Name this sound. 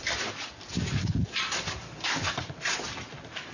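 footsteps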